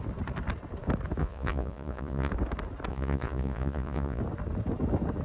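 Wind buffeting the phone's microphone in a loud, gusty rumble.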